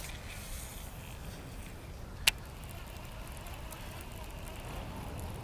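Wind rumbling on the microphone, with a single sharp click about two and a half seconds in.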